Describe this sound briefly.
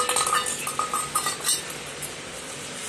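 Metal dog bowl clanking and ringing on a concrete floor as a German Shepherd puppy knocks it about with its mouth.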